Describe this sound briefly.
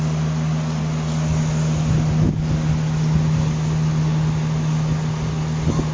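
A steady low mechanical hum.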